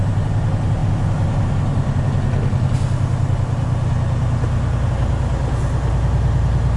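Semi truck's diesel engine running at low speed while the truck creeps along, heard from inside the cab as a steady low drone. About four seconds in, the engine note drops lower.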